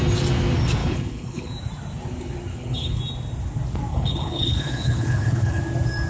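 Sutphen aerial ladder fire truck's diesel engine running at idle, a steady low rumble. A thin, steady high whine joins it about four seconds in.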